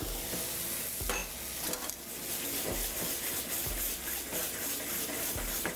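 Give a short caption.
Bourbon-bacon gravy with peppers and onions sizzling in a skillet while metal tongs stir it, scraping and clinking against the pan now and then.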